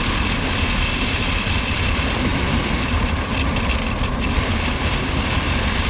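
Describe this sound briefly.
Freefall wind rushing past the camera's microphone, a loud, steady, unbroken noise from a skydiver falling at terminal speed.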